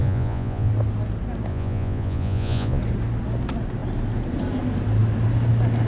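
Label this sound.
machine hum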